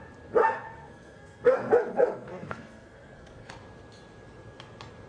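German shepherd barking: a few short, sharp barks in quick succession in the first half, then quiet. The dog is barking at an inflatable cat lawn decoration it can't make sense of.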